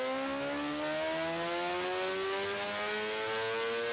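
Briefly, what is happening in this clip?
2023 BMW S1000RR's inline-four engine pulling at full throttle in fifth gear on a chassis dyno.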